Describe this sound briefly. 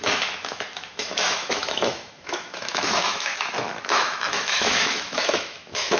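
Dr. Martens Jadon platform-soled boots stomping and grinding on a Bugatti model toy car: a dense run of crunching, cracking parts and clattering fragments.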